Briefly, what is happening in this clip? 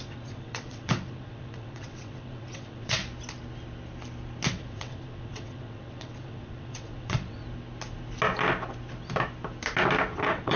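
Trading cards and a plastic toploader handled on a wooden desk.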